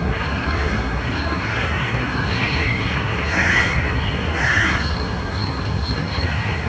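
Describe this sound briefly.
Crows cawing again and again over a steady low rumble of travel noise from the moving camera.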